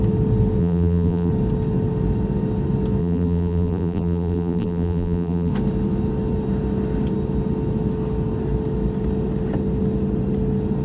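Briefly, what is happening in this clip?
Steady cabin drone of an Airbus A321neo taxiing, heard inside the cabin.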